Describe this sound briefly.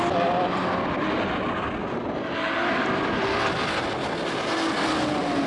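Drift cars sliding on track, among them a 1996 BMW 528i E39. The engines rev hard, their pitch rising and falling again and again, over a continuous hiss of tyres squealing and skidding.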